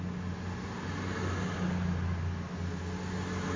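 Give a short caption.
Class 222 Meridian diesel-electric train pulling out of the station: its underfloor diesel engines run up under power as the carriages pass close by, with a faint high whine over the top.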